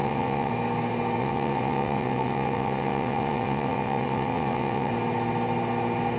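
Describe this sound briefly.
Front-loading washing machine spinning its empty drum fast: a steady motor whine with a constant rush from the drum, holding at one speed throughout.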